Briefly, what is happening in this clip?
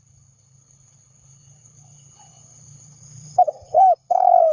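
Spotted dove cooing.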